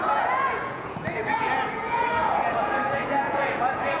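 Several people's voices shouting and talking over one another: coaches and spectators calling out around a wrestling mat.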